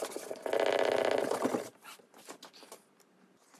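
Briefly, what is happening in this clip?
A cloth rubbed back and forth over a mahogany-veneered tabletop in polishing strokes.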